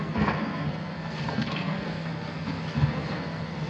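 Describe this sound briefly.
Hitachi 350 demolition excavator's Isuzu six-cylinder diesel engine running steadily.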